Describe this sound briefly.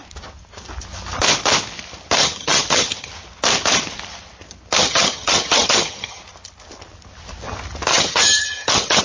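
Rapid strings of pistol shots, mostly in quick pairs, with short pauses between target arrays.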